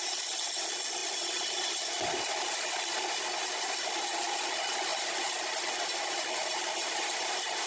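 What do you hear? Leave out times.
Horizontal band saw mill cutting lengthwise through a large log, a steady dense sawing noise with the machine running.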